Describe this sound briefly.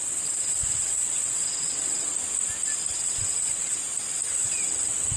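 Insects trilling.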